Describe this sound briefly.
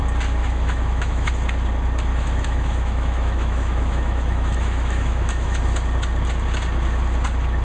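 Concrete mixer truck running steadily, its engine and turning drum giving a constant low drone, with a few faint clicks over it.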